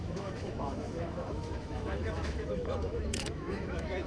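Crowd chatter of a busy street market, with one sharp click of a DSLR's shutter, a Canon 5D Mark IV, a little over three seconds in.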